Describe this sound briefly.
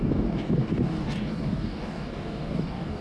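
City street traffic.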